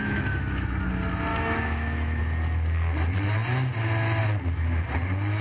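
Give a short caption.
Drift car's engine heard onboard, revving up and falling back again and again as the car slides sideways through the corners, under steady tyre noise from the drift.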